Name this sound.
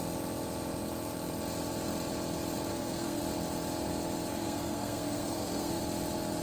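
truck engine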